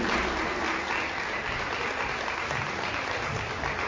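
Audience applauding with steady clapping that slowly thins out.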